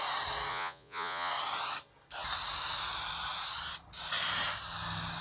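Rust-Oleum Turbo Can clear coat aerosol spraying with a steady hiss, in about six passes one after another, broken by brief pauses between strokes.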